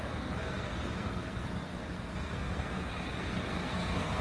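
City street traffic with a heavy vehicle's engine running close by: a steady low rumble under the general road noise.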